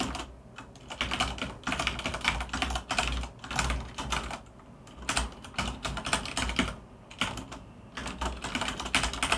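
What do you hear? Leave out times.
Typing on a computer keyboard: runs of quick keystrokes broken by short pauses.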